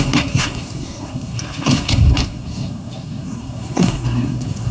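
Wind rumbling on the microphone, with a handful of sharp knocks scattered irregularly through it, the loudest about two and four seconds in.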